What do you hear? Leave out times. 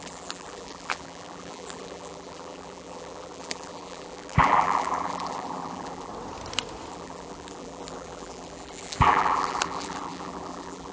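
Wild garlic leaves being picked by hand among woodland plants: faint scattered snaps and clicks over a quiet background.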